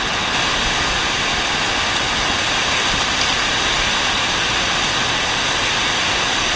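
Steady rushing of water released through a dam, pouring into the tailwater as an even, unbroken noise.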